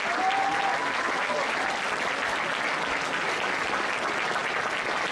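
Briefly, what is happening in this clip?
Large audience applauding steadily at a curtain call, with a few short calls from the crowd over the clapping.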